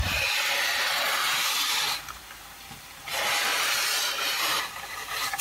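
Steam hissing from a small toy steam engine in two bursts of about two seconds each, with a short low knock just before the first.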